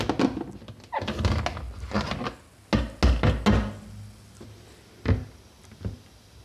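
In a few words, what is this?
knocking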